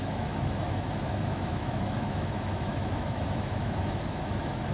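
Steady, even rumbling noise with no other events.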